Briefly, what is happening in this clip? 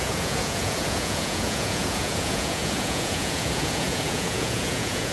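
Mountain stream rushing over rocks and a small weir in little cascades.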